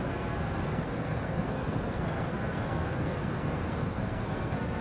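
Motorcycle being ridden along a road: a steady engine drone under an even rush of wind and road noise.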